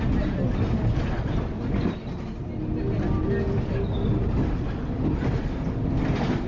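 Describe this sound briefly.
Steady engine and road rumble heard from inside a moving bus.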